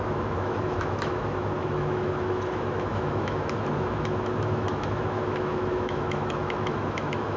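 Small plastic toy pieces being handled, giving light clicks and taps, one about a second in and a run of them from about three and a half seconds in, over a steady background hum.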